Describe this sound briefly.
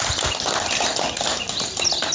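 A small group of people clapping by hand.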